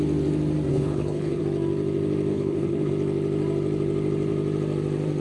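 Kawasaki ZX-4RR's 399 cc inline-four idling steadily through an aftermarket slip-on exhaust.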